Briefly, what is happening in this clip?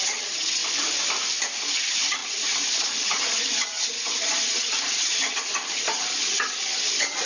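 Ground spice paste sizzling in hot oil in a stainless-steel kadai, with a flat steel spatula scraping and tapping against the pan over and over as it is stirred. The paste is ginger, poppy seed, cumin, chilli powder and green chilli.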